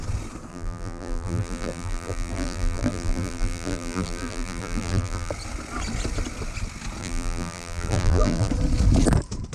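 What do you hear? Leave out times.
Mountain bike rattling over a rocky trail, with tyres, chain and suspension knocking on the rocks.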